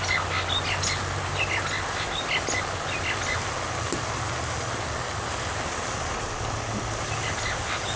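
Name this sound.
bird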